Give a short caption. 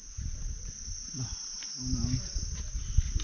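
Steady high-pitched drone of insects, with irregular low knocks and rustles close by.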